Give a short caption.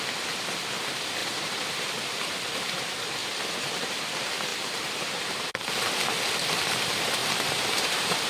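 Steady rain falling on forest foliage and broad banana leaves, a dense patter. Its loudness jumps up or down abruptly a few times where separate takes are cut together.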